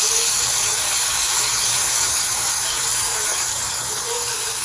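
Banana-and-egg pancake batter sizzling in a lightly oiled pan: a steady, soft hiss.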